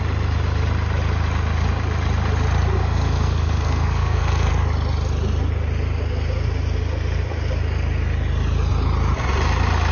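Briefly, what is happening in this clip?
Tractor engine running steadily as it pulls a cultivator through a field.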